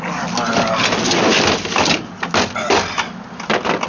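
Tools and metal parts clattering in an aluminum diamond-plate storage compartment as they are shifted around by hand, with several sharp knocks in the second half.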